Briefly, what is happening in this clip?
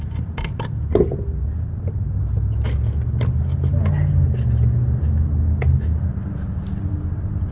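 Wooden blocks and a steel brake drum being shifted and set by hand: scattered light clicks and scrapes.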